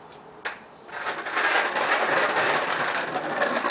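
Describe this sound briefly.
Skateboard wheels rolling on concrete in two long runs of rumble, with a few sharp clacks of the board striking the ground between and after them.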